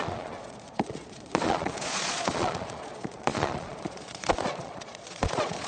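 Fireworks going off: a string of sharp bangs at uneven intervals, with stretches of dense crackling about two seconds in and again near the end.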